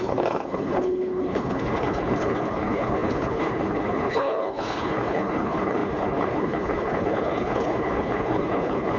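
EMD GP38-3 diesel-electric locomotive running at low speed, its 16-cylinder EMD 645 diesel loud and steady, with the wheels rolling on the rails.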